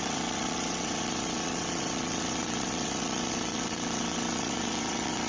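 Remote air-driven hydraulic pump running steadily, powering the tube bender's hydraulic ram, with an even mechanical drone.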